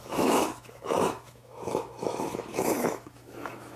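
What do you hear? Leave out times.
Close-miked eating sounds from a clip-on microphone.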